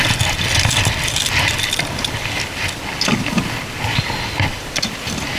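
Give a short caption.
Fishing rod, reel and gear knocking and clicking against a plastic kayak hull while a fish is fought and brought in: irregular sharp knocks.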